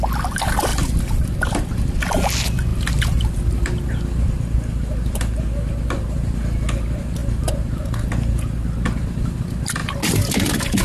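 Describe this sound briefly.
Shallow river water sloshing and trickling as a wading person moves and reaches through it.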